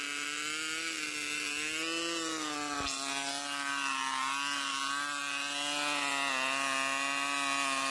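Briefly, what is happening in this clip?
Cox .049 model glow engine on a tether drag car running at full speed with a high-pitched whine, heard in several abruptly cut takes.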